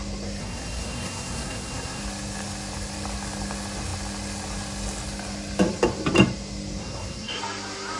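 Kitchen cooking sounds: a steady sizzling hiss over a low hum, with a few sharp clinks of kitchenware about five and a half to six and a half seconds in.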